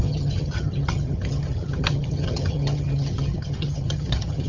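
Near-quiet outdoor ambience: faint, irregular ticks and taps, a few each second, over a low steady rumble.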